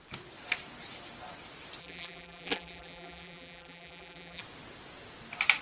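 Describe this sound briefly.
Hands handling small metal parts on a wooden workbench: scattered clicks and taps.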